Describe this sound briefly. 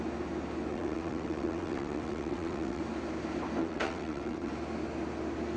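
Steady low mechanical hum and hiss.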